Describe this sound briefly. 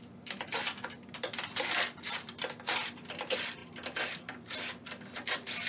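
Cordless power driver running in many short, irregular bursts as it backs out the oil pan bolts on a CVT transmission case, over a steady low hum.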